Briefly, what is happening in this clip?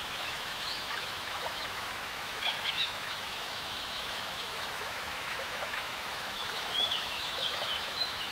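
Small waves lapping and splashing steadily at a sandy lake shore among reeds, with birds chirping briefly in the background a few times.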